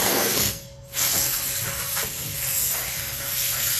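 Compressed-air blowgun blasting loose dirt out of a windshield opening: a hissing rush of air, a short gap just before a second in, then a long steady blast.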